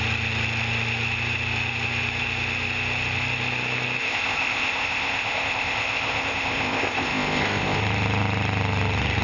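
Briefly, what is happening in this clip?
Fournier light aircraft's piston engine running with a steady low drone and rushing airflow, heard from a camera on the wing.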